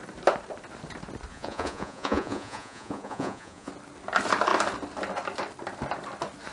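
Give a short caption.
Handling noise as a countertop vacuum sealer is lifted and carried off.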